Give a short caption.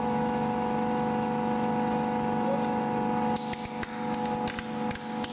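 Hydraulic press running with a steady machine hum while its ram crushes a toy car.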